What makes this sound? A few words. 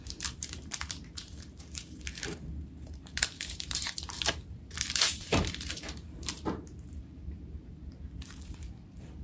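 snack wrapper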